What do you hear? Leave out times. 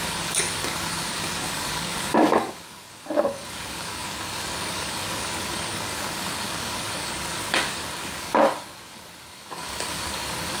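Chicken pieces with carrots and green peas sizzling in a pan while being stirred, with a few sharp knocks of the spatula against the pan.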